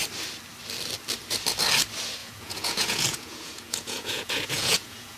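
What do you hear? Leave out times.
A nail file scraping across the edge of a fingernail in quiet, short, irregular strokes, rounding the nail into a point.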